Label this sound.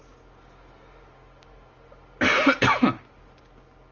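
cough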